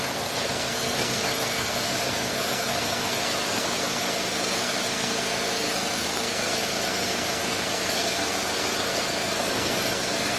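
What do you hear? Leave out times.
WY-3A mattress border tape sewing machine running steadily, its Kansai chain-stitch sewing head stitching quilted border tape as it is drawn through: a continuous, even mechanical whir.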